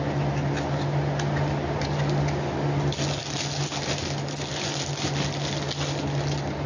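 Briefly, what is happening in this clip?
Electric fan running with a steady hum, under small clicks and rustling from hands handling small cosmetic containers and packaging.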